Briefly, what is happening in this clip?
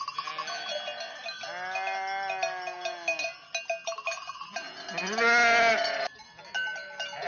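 Flock of sheep wearing metal neck bells: the bells clank irregularly while sheep bleat several times.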